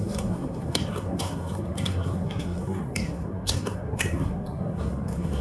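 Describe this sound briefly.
Eating sounds: faint, scattered smacks and clicks of chewing and of fingers picking meat off mutton leg bones, over a steady low hum.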